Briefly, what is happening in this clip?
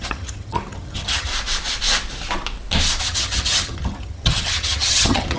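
Foam ink sponge rubbed over embossed cardstock: soft, scratchy rubbing in short, irregular strokes as ink is worked into the raised texture.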